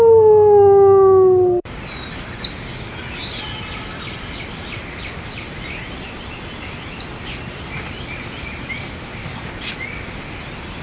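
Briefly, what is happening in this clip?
A wolf howl.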